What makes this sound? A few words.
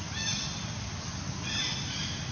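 animal calls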